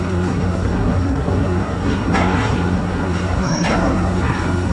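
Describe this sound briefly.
Steady machinery drone of a car ferry heard on its open vehicle deck, with fixed low hums, as cars and a pickup drive across the deck.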